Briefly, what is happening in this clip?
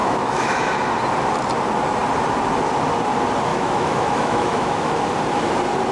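Nagoya Municipal Subway 3000-series train departing an underground platform.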